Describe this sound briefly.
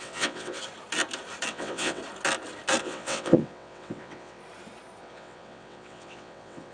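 Tin snips cutting screen mesh along the edge of a wooden nuc box.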